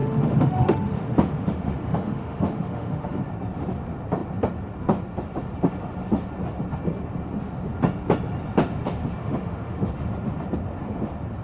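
Diesel-hauled passenger train passing, its wheels clacking over rail joints: sharp clicks, often in pairs and clusters at uneven spacing, over a steady rumble that slowly grows quieter.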